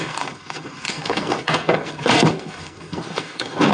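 Plastic knocks, clicks and rustles of a car's factory air filter housing being worked loose and lifted out of the engine bay, with a louder clunk about two seconds in and another near the end.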